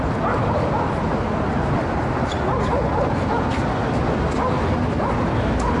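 Tennis racket strokes during a baseline rally, a few sharp pops of the ball, over a dog yipping and barking repeatedly in short calls.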